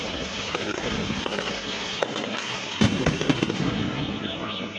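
Aerial fireworks bursting, with pops and crackles throughout. The loudest bang comes about three seconds in and is followed by a quick run of sharp cracks. A steady, repeating high chirp runs underneath.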